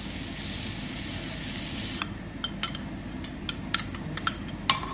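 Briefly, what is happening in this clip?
Chopped garlic sizzling steadily in hot oil in a nonstick frying pan.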